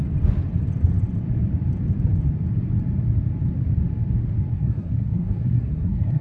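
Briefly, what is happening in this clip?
Steady low rumble of a Boeing 787 airliner's engines at takeoff power, heard from inside the passenger cabin as the plane lifts off the runway and climbs out.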